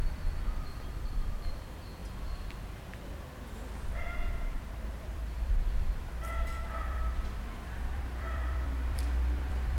Pl. Ioniou Voulis, Napoleontos Zampeli, Corfu, Greece - Ioniou Voulis Square - Πλατεία Ιονίου Βουλής
Motorbikes and cars passing by. Then a slow moving bicycle. The square is surrounded by 3 streets, Napoleontos Zampeli, Ilia Politi and Moustoxidi street.